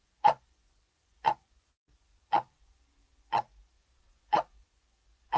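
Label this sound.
clock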